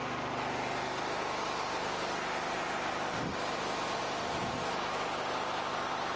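Small portable petrol generator engine running at a steady speed, powering a soft-serve ice cream machine.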